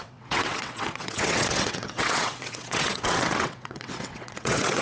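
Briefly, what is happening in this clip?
Plastic bags full of Lego bricks crinkling as they are picked up, turned over and shuffled across a table, in repeated bursts with short pauses.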